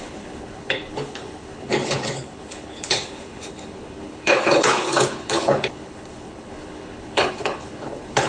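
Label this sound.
chop saw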